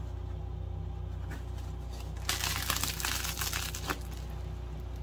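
A crusty sourdough loaf torn open by hand, its crust crackling and breaking: a few light crackles, then a dense burst lasting under two seconds about two seconds in. A low steady hum sits underneath.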